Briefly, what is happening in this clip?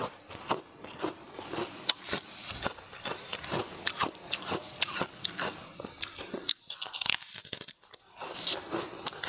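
Hard ice being bitten and crunched between the teeth, close to the microphone: a dense run of sharp cracks and crackles as the chunks are ground up.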